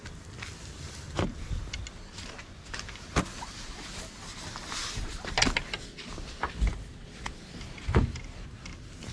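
Camera being picked up and moved about by hand: handling noise on the microphone, with several knocks and rubbing thumps over a steady low rumble.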